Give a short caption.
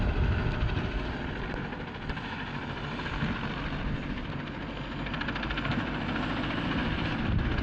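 Helicopter running on the ground before take-off, its engine and rotor noise growing steadily louder.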